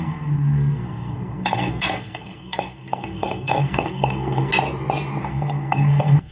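Metal spoon clinking and scraping as grated ginger is scooped out of a wooden grinder and knocked into an aluminium pot: a quick run of clicks and knocks from about one and a half seconds in. A low steady hum underneath cuts off near the end.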